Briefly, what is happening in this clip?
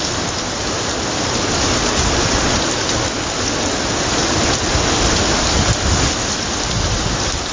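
Steady heavy rain falling from Hurricane Michael's rain bands, pouring onto lawns and a flooded street.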